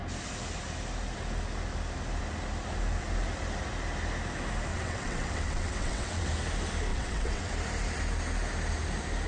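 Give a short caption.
TransPennine Express Class 185 diesel multiple unit pulling out of the platform.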